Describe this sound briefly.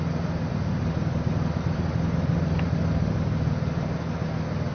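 Steady low mechanical hum, like an engine running nearby, with a couple of faint ticks.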